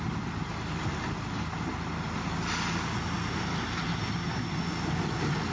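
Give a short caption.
Heavy diesel engine of earthmoving machinery running steadily.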